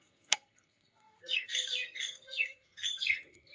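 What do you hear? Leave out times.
Birds chirping in quick runs.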